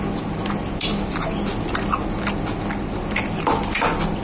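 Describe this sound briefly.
Cutlery clinking and scraping on a plate during a meal, with scattered short clicks and knocks.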